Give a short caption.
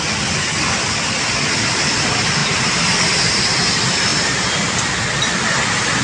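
Steady city road traffic: cars and motorcycles passing close by, their engines and tyres making a continuous low rumble.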